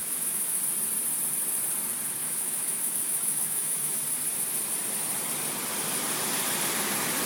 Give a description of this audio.
Recording of crickets and wind from a shelter in Haloze.